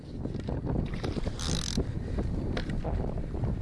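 Wind buffeting an action camera's microphone over choppy water beside a kayak, a dense low rumble broken by irregular knocks and a short burst of hiss near the middle.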